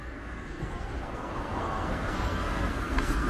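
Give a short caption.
A vehicle passing by.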